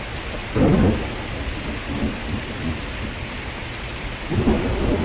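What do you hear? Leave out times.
Steady heavy rain with deep thunder.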